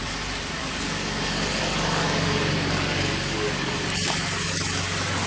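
A steady engine-like hum, a little louder two to three seconds in, over an even hiss.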